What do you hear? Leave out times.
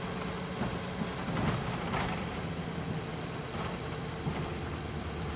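Isuzu Cubic KC-LV380L city bus's V8 diesel engine running as the bus drives, heard from inside the cabin.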